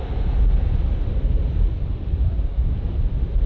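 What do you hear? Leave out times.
Gulfstream IV SP's Rolls-Royce Tay turbofans giving a steady, low rumble as the jet rolls along the runway after landing, with wind buffeting the microphone.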